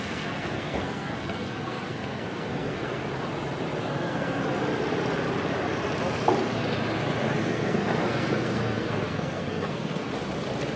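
Outdoor ambience: a steady rush of noise with indistinct voices in it and one sharp click about six seconds in. The sound drops abruptly just before the end.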